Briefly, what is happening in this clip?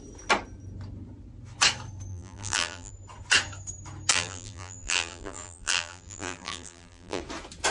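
Nails being driven into the wooden frame.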